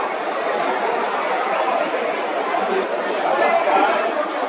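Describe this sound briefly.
Ballpark crowd chatter: many voices talking at once, at a steady level.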